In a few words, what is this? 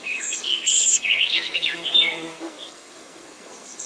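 birds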